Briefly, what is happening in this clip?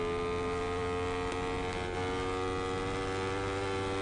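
Yamaha MX King single-cylinder four-stroke engine, bored up to about 170 cc, running at high revs under full throttle at top speed.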